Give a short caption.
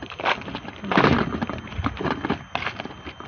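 Footsteps crunching over dry, rough ground at a walking pace.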